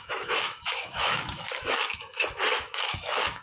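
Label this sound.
ice chewing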